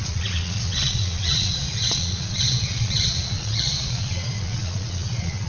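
Forest ambience: a bird gives a run of short, high chirps, about two a second, through the middle of the clip, with one sharp click among them. Underneath runs a steady low rumble and a thin, steady high hiss.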